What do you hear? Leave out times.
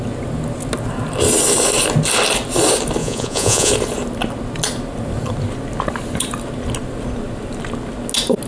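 Close-up mouth sounds of a person biting and chewing sauce-coated seafood.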